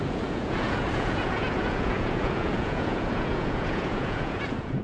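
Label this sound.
surf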